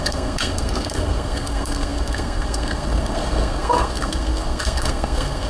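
A few faint, scattered clicks of an S.H. Figuarts action figure and its toy motorcycle being handled as the figure is seated and posed on the bike, over near-silent room tone.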